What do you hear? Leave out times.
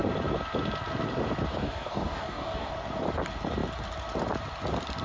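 Freight train rolling past: a steady rumble with many irregular knocks from the wagon wheels running over the rails.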